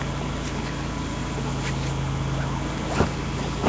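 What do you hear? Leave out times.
An engine running steadily, a low even hum.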